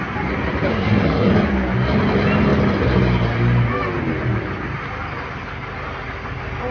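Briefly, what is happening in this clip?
A steady, noisy background with people talking at times.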